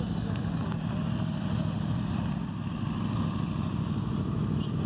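A group of motorcycles running steadily as they ride slowly past one after another, their engines blending into one low, even sound with no clear revving.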